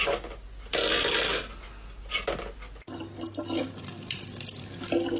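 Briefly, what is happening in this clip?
A stainless steel pet bowl, pawed by a cat, rattles and scrapes on a wooden floor in a series of short clatters.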